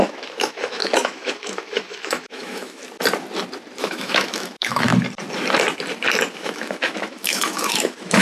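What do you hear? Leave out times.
Close-miked chewing and biting of soft glazed doughnut pieces dipped in chocolate spread, heard as many short, irregular mouth clicks.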